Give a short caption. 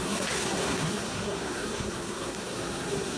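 Italian honey bees buzzing steadily around their hive, the colony riled up after being opened.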